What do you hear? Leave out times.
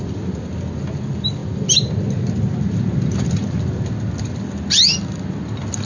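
Zebra finch bathing in a shallow dish of water, with scattered small splashes and wing flutters.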